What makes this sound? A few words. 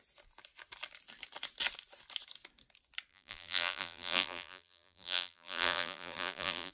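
card pack wrapper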